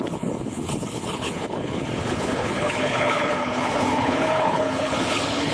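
A train passing close by on the near track, its wheels rolling over the rails, while a diesel freight locomotive hauling container wagons approaches on another track. From about two and a half seconds in, the sound grows louder and several steady whining tones run over the rumble.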